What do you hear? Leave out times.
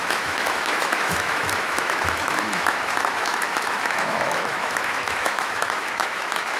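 A large audience applauding in a standing ovation.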